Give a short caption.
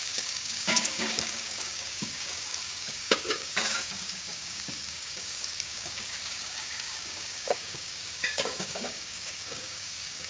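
Vegetable strips sizzling in hot oil in an aluminium karai, stirred with a metal spatula that scrapes and clicks against the pan. The sizzle is a steady high hiss.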